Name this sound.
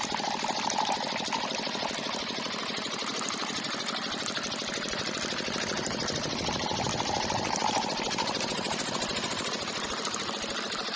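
water pump engine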